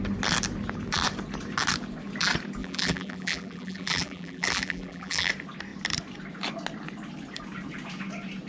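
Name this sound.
fishing reel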